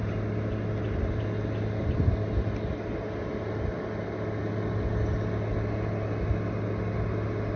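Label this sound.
mechanical hum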